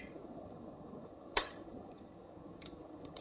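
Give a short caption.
Eggs being cracked into a glass mixing bowl: a few sharp taps and cracks of eggshell.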